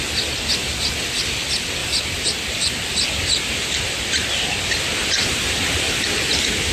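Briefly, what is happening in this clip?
Red-whiskered bulbul nestlings begging for food.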